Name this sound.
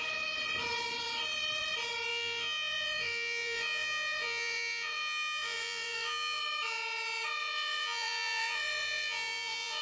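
siren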